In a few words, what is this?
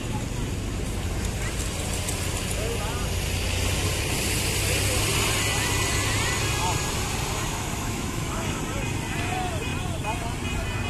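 bus engine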